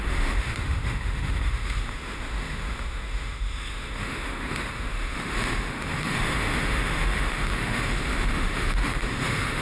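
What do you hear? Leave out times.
Snowboard sliding and scraping over packed snow on a descent, with wind rushing over the camera microphone. It is louder and rougher for most of the run.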